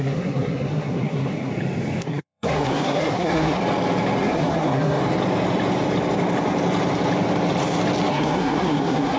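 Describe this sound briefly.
Heavy diesel truck engines idling: a steady low hum over road and outdoor noise, broken by three brief silent gaps where the footage cuts.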